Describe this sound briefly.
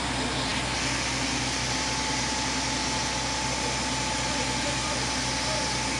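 Band sawmill running steadily: a loud, even machine noise with a faint steady whine running through it.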